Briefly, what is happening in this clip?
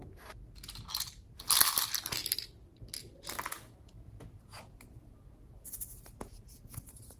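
Small plastic containers and slime add-ins being handled.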